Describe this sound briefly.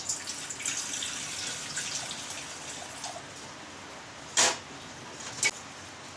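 Stainless steel kitchenware clinking and knocking: a steel pot and canister handled at a gas stove.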